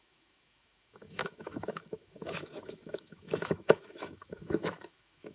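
Irregular rustling and scraping in a plastic tarantula enclosure, starting about half a second in and stopping about a second before the end, with a few sharper knocks; the loudest knock comes just after the middle.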